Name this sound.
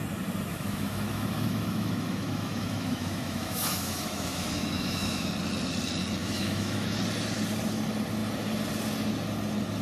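motorcycle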